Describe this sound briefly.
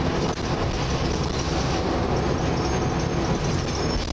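Volvo B7TL double-decker bus on the move, heard from the upper deck: its six-cylinder diesel and the road noise running steadily and loud, with the droning 'hoover' sound of this bus.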